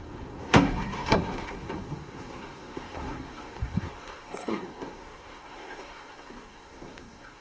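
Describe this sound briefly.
1975 Valmet-Schlieren traction elevator.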